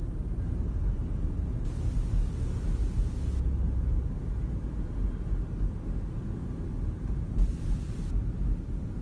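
Car cabin noise while driving: a steady low rumble of engine and tyres on the road, with two short hisses, about two seconds in and about seven seconds in.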